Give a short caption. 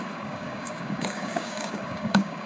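A metal spoon stirring and scraping a thick creamy paste in a stainless steel bowl, with irregular clinks of spoon against bowl.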